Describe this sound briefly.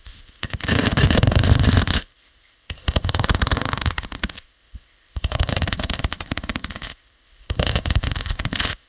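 Table-tennis paddle rubbed and scraped against a microphone.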